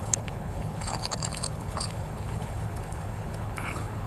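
Gloved hand scraping and crumbling soil and roots around a buried glass bottle and working it free, a scatter of short crunches and scrapes with a sharp click about a third of a second in. A steady low hum runs underneath.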